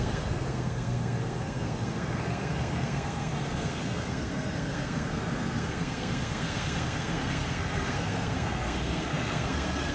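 Beechcraft King Air's twin Pratt & Whitney PT6A turboprops running at taxi power: a steady propeller drone mixed with turbine whine, a thin high whine growing clearer in the second half.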